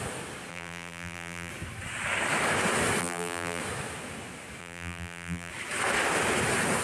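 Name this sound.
sea waves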